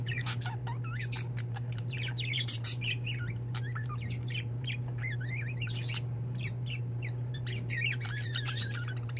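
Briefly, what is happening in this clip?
Several budgerigars chirping and warbling together.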